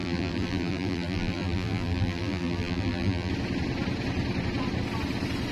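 Band sawmill running steadily while a teak slab is fed through its blade: a continuous low machine drone.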